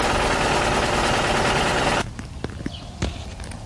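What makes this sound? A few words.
truck engine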